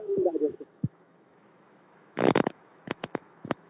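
Scattered hand claps from a large seated audience: a dense burst of clapping about halfway through, then a handful of separate claps near the end. A brief low, voice-like sound and a single knock come before them.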